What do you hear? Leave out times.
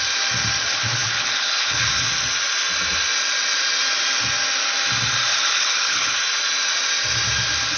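Cordless drill-driver spinning a whisk attachment through liquid jelly mixture in a plastic bowl: a steady motor whine over the churn of the whisk in the liquid.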